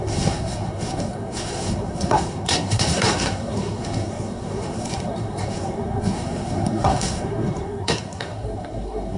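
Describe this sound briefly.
A wooden spatula tossing salad in a glass bowl, with irregular clinks and knocks against the bowl and a small ceramic sauce dish, over a steady low hum.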